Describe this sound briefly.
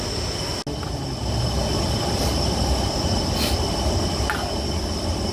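A rooster crows.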